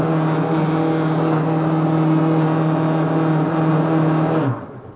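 Vitamix blender motor running loud and steady at one pitch, then fading away about four and a half seconds in.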